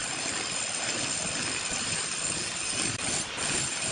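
Angle grinder with a diamond disc running steadily while grinding the surface of a concrete countertop, a high-pitched whine over dense grinding noise, briefly dipping about three seconds in.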